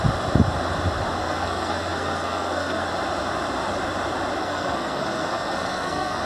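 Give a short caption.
Steady rushing of a distant small waterfall over rocks.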